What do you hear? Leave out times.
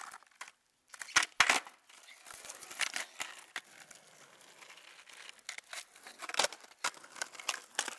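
Skateboard on asphalt: wheels rolling with a gritty rasp, broken by sharp clacks and knocks of the board and the camera being handled.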